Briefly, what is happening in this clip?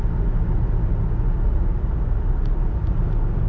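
2023 Toyota Tacoma SR's 2.7-litre four-cylinder engine heard from inside the cab while accelerating, over steady road and tyre rumble.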